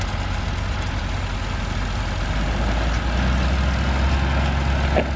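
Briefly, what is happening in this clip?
John Deere 3350 tractor's diesel engine pulling under load, running steadily.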